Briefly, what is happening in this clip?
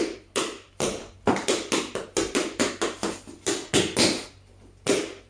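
Tap shoes' metal taps striking the floor in a tap-dance time-step combination. The taps come as quick rhythmic runs of clicks, with two brief pauses.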